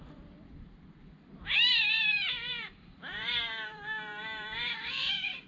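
A cat meowing twice: a short, loud meow about one and a half seconds in that falls in pitch at its end, then a longer, wavering meow.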